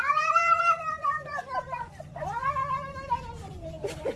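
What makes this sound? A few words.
cat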